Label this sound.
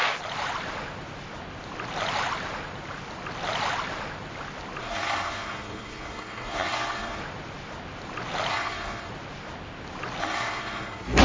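water splashing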